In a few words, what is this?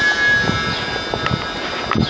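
RC airplane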